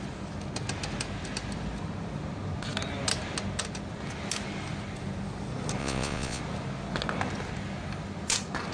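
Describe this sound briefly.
Scattered sharp clicks and taps of hard plastic and metal as a laser printer fuser assembly is handled and worked on with a screwdriver, over a steady low hum.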